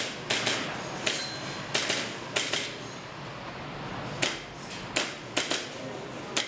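Airsoft pistol firing: about a dozen sharp cracks, mostly in quick pairs, with short pauses between strings as the shooter moves.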